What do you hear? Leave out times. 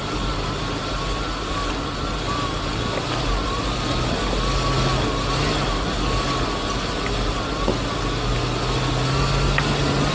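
Multirotor drone propellers whining steadily, the pitch wavering slightly as the throttle changes, over a low rumble.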